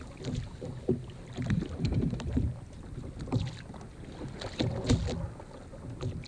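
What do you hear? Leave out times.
Water slapping and knocking against a sit-on-top kayak's plastic hull in a light chop: irregular low thumps, some with a sharper click, with wind on the microphone.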